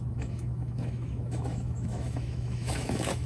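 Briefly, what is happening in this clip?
Rabbits feeding from a bowl and moving about on a wooden hutch floor: scattered small clicks and scuffles.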